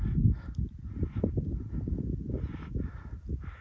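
A hiker breathing hard in quick, repeated breaths, out of breath from climbing at high altitude without being acclimated, with a low rumble of wind on the phone's microphone.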